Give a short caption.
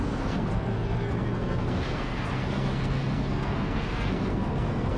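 Sportbike accelerating at highway speed, its engine running under heavy wind noise buffeting the microphone.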